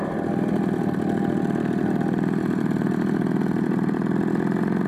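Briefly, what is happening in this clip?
Radio-control model Junkers Ju 87 Stuka's engine running steadily at low throttle with a fast, even pulse as the model taxis on grass. In the first moment, the droning tones of a model plane flying overhead are heard before it.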